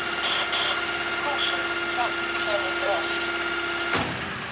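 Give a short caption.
Food-waste collection lorry running close by.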